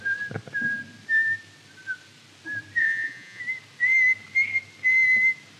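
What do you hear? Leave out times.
A man whistling a slow tune, the notes stepping up and down.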